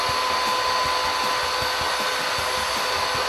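Upright bagless vacuum cleaner running steadily with a constant motor whine as it is pushed over carpet, sucking up a pile of stain-absorbing powder.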